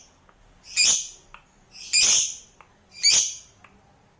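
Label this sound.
lovebird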